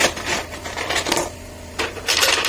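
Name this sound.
filter media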